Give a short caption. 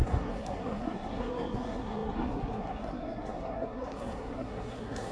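Steady low rumble of vehicle engines in street traffic.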